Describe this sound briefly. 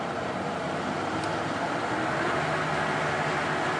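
American Pacemaker 20-inch engine lathe spinning its 18-inch four-jaw chuck up to speed.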